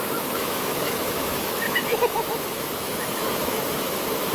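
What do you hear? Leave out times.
Small waterfall pouring into a rock pool: a steady rush of falling and splashing water.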